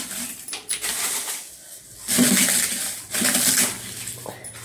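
Crisp roasted dry red chillies crackling and rustling as they are pressed by hand into a stainless steel mixer-grinder jar, in short bursts.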